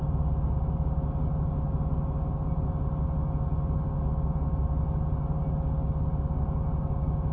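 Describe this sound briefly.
Fishing boat's engine running steadily: a constant low hum with a steady tone over it.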